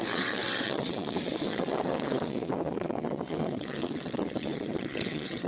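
Small engine of a children's minibike running as the bike rides off across a grass course.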